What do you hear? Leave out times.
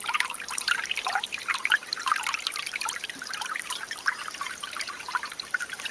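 Shallow creek trickling and babbling over stones and debris, a steady fine crackle of running water.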